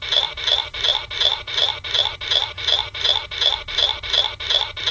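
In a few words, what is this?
scratching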